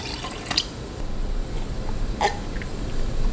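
Liquid pouring from a glass jar into a drinking glass, a splashing trickle that stops about a second in. After that a low rumble, with a single sharp knock about halfway.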